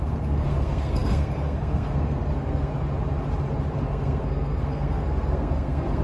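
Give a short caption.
Scania L94UA articulated bus's 9-litre five-cylinder engine running under way, a steady low rumble with road noise heard from inside the passenger cabin.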